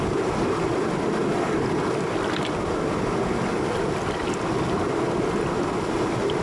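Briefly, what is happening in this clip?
Fast river rushing over rocks in a whitewater rapid close to the microphone: a steady, even rush of water, with a few brief small splashes.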